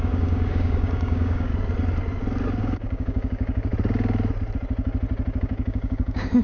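Honda CRF300 Rally's single-cylinder four-stroke engine running at low speed, eased down to a pulsing idle-like beat about two and a half seconds in. A short pitched blip near the end.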